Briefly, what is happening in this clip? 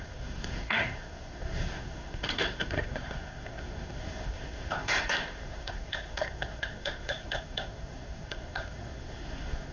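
Light clicks and taps of small plastic items being handled: red plastic measuring spoons and a food-colouring bottle with its cap.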